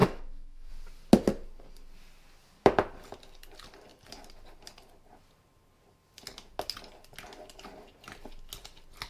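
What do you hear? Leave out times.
Glass canning jars and utensils being handled as raw chicken is packed down into them.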